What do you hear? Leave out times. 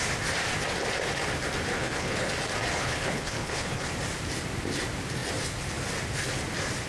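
Shaving brush swirling wet lather over the face: a soft, irregular scratchy swishing of bristles against the skin.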